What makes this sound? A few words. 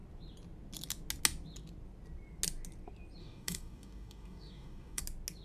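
cutters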